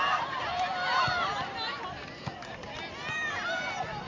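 Several high-pitched voices shouting at once from the sideline of a girls' soccer match, overlapping calls with no clear words.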